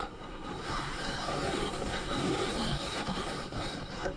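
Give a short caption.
Plywood panel knocking and rubbing against a plywood boat hull as it is pressed into place and marked with a pencil.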